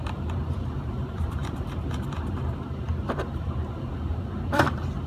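Light plastic handling ticks, then two sharp clicks about half a second apart near the end, as a small plastic propeller blade is pressed onto a toy quadcopter's motor shaft, over a faint low hum.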